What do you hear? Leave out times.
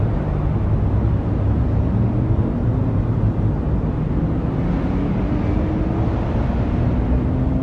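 City street traffic: a steady engine rumble with several vehicles passing, swelling up and fading away.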